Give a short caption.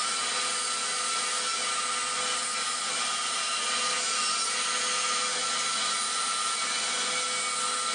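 Band saw running and cutting through a plastic cutting board: a steady saw noise with a fixed motor tone.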